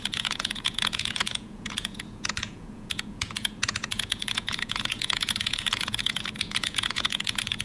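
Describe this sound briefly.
Steady typing on a Palmetto mechanical keyboard with an aluminium plate, lubed and filmed Cherry MX Hyperglide Black linear switches and GMK Space Cadet keycaps: a dense run of keystrokes with a few short pauses.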